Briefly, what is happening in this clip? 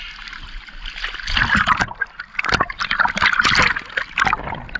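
Water splashing and gurgling close around the microphone, with irregular knocks and sloshes.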